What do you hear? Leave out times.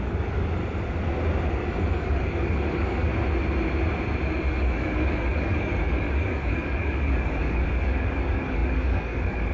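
Seoul Metro Line 3 train passing through an underground station without stopping, heard from the platform behind screen doors: a heavy, steady rumble of wheels on track.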